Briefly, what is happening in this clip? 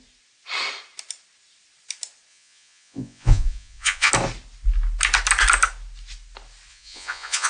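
Typing on a computer keyboard: a few scattered key clicks.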